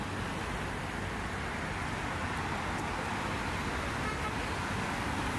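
Loud, steady engine roar that holds at one level, with no single pitched note standing out.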